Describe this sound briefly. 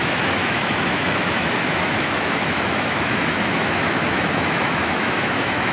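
Steady rush of a rocky mountain stream and small waterfall pouring over boulders.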